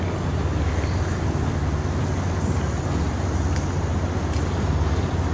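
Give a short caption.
Steady low rumble of outdoor city background noise.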